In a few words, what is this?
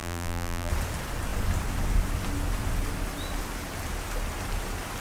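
thunderstorm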